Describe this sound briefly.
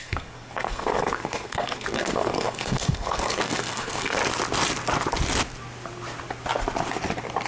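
A trading-card box and its card-pack wrappers being torn open and crumpled by hand: irregular tearing and crinkling rustles with a few sharp snaps. A faint steady low hum runs underneath.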